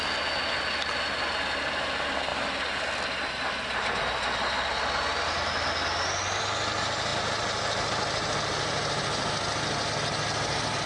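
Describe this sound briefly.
Diesel engine of a Vityaz DT-30P articulated tracked all-terrain vehicle running under load as it wades through icy slush, under a steady dense rushing noise.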